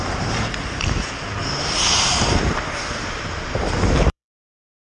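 Ice skates gliding and scraping on the rink, with wind rush on the skater's head-worn camera microphone; a couple of sharp clicks about a second in, and a brighter hiss of blades scraping the ice around two seconds in. The sound cuts off abruptly after about four seconds.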